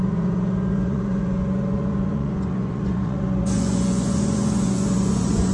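The fire engine's Detroit Diesel 6-71 two-stroke inline-six diesel running steadily at low speed as the truck rolls slowly, heard from inside the cab.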